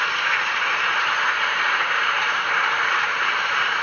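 Audience applauding steadily in a church.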